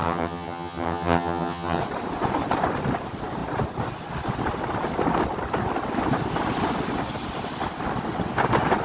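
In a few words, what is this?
ocean waves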